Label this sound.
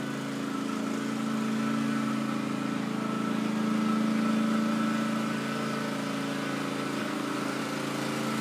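lawn tractor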